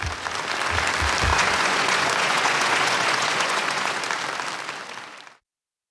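Audience applauding: the clapping builds over the first second, holds steady, then thins out and cuts off suddenly shortly before the end.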